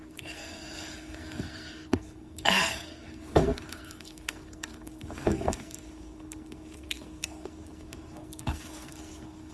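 A person eating from a cardboard food box: chewing, with a metal fork clicking against the food and box several times and a loud breath about two and a half seconds in. A paper napkin rustles near the end.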